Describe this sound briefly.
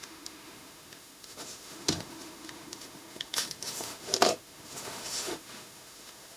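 Small clicks, taps and scrapes of plastic and metal parts being handled as a CD player's laser pickup is worked out of its mechanism.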